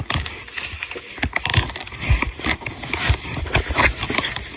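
Irregular rustling and soft knocks of close handling, with paper strips being scooped up off a carpet; a louder burst of rustling comes near the end.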